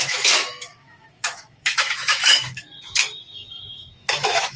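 Stainless-steel kitchen utensils clinking and clattering as they are set down and stacked on a shelf: about five separate knocks, one with a brief metallic ring.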